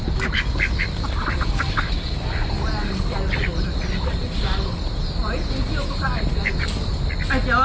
Hsichih, New Taipei City - An old man with a duck
Early in the morning a group of elderly people in the lake, Being fed the ducks on the lake, Binaural recordings